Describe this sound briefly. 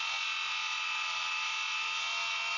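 Cordless rotary tool running steadily with a felt buffing wheel, polishing the edges of a Kydex sheath with buffing compound.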